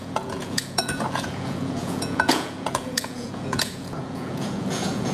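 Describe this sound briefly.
Metal spoon clinking and scraping against a ceramic bowl while mixing rice for bibimbap.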